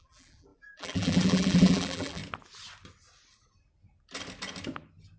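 Industrial sewing machine running in two short spurts: one about a second and a half long, then a shorter one near the end. It is stitching a narrow folded shirt hem.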